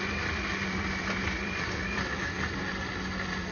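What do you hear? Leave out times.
Busy market background: a steady low hum under faint chatter.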